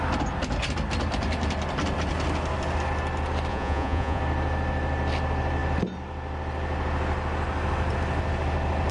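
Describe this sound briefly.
Medium-duty wrecker's engine running steadily at a constant speed, with scattered sharp clicks.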